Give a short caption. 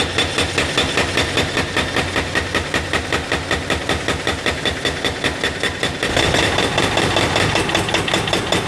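Caterpillar 336E excavator's engine running hard as its hydraulic breaker grinds into a reinforced-concrete bridge deck.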